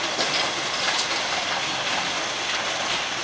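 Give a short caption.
D51 steam locomotive moving slowly through the yard.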